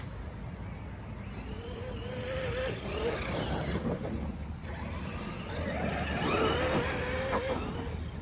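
Traxxas Maxx electric RC monster truck running on grass. Its brushless motor and gears whine in two throttle bursts, about one and a half seconds in and again about five and a half seconds in, the pitch rising and falling with the throttle. A low rumble sits underneath.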